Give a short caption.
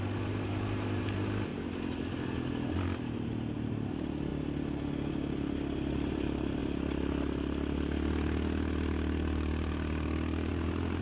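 Yamaha Raptor 700 ATV's single-cylinder four-stroke engine running under way on a trail, its note shifting in pitch a few times as the throttle changes.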